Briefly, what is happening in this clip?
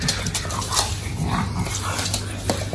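Pugs playing.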